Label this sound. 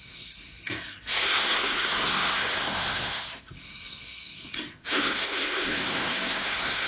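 hissing breath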